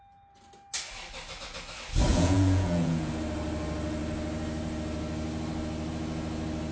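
Lexus SC300's 2JZ-GE inline-six cranking on the starter for about a second, then catching with a brief rev and settling into a steady idle. It is the first start through its newly installed mid pipe and mufflers.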